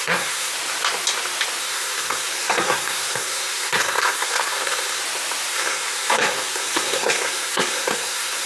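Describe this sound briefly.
Irregular clatters, clicks and knocks of kitchen containers and utensils being handled while food is prepared for cooking, over a steady hiss.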